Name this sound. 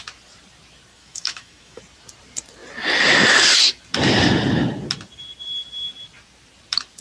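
computer mouse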